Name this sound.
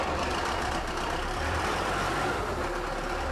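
tractor engine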